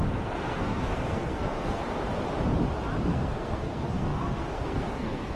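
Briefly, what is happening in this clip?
Surf washing onto a sandy shore, mixed with wind buffeting the microphone in irregular low gusts.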